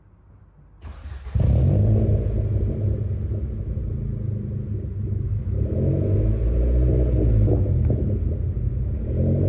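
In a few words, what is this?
car exhaust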